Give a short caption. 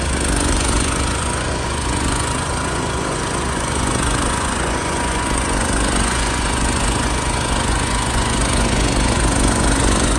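Gas snowblower engine running under load as it cuts through deep snow and throws it out the chute, its steady engine note rising and falling in loudness as it works.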